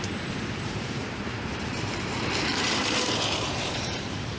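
Street traffic on wet roads. A vehicle passes, its tyre hiss swelling to a peak about three seconds in and then fading.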